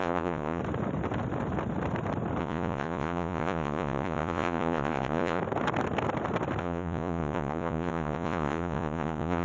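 Steady rush of wind and road noise from a moving vehicle at speed, with wind buffeting the microphone.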